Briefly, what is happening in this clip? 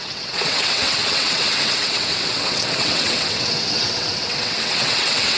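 Sea waves washing against a rocky shore.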